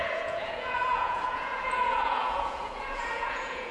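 Futsal play on an indoor sports hall court, heard through the hall's echo: players' shoe squeaks and the ball on the floor, with a drawn-out squeak or shout about a second in.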